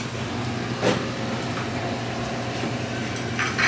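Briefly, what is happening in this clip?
A person chugging a beer: a few short, faint gulps over a steady low hum.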